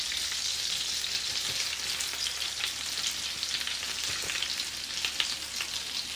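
Melted butter sizzling with fine crackles in a frying pan, as ground coconut powder is poured into it.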